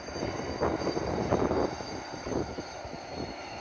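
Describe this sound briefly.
Two coupled diesel locomotives running light, their engines giving a steady drone with an uneven rumble over it.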